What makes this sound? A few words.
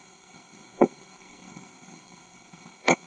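computer mouse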